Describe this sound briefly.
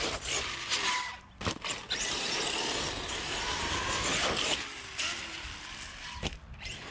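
Arrma Kraton 8S RC monster truck driven hard on dirt: its brushless motor (Hobbywing 5687, 1100 kV, on 8S) whines up and down in pitch with the throttle, over the rush of tyres and flung dirt. Several sharp knocks come from hard landings off jumps.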